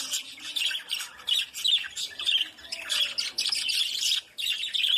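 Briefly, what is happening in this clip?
A flock of budgerigars chattering together without a break, a dense run of short chirps and squawks.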